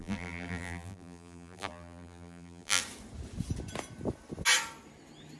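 Metal spatula knocking and scraping on a steel flat-top griddle as bread is toasted. There are scattered sharp clicks, and two short scraping sweeps about two and a half and four and a half seconds in.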